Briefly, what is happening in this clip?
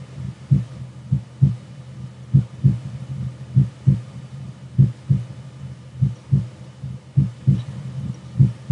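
A slow, steady heartbeat.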